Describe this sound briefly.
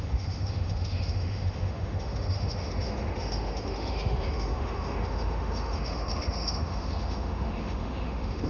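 Insects trilling in repeated high-pitched bursts over a steady low rumble.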